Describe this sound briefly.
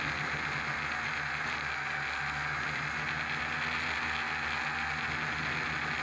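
V262 quadcopter's four motors and propellers whining steadily at high speed through a climb, as heard from the 808 camera mounted on the quadcopter, with the pitch and loudness wavering a little as the throttle changes.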